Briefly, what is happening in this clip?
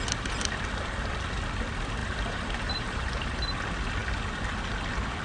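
Shallow stream water running in a steady trickle.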